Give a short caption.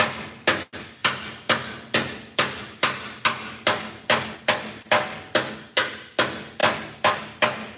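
Spoon hammer slapping the sheet metal of an aftermarket VW Beetle fender with no dolly behind it.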